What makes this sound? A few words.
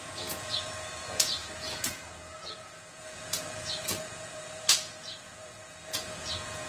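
welding arc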